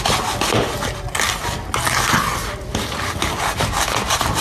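A spoon stirring thick flour-and-milk batter in a bowl: irregular scraping and rubbing strokes against the bowl's side, with a sharp knock about three-quarters of a second in.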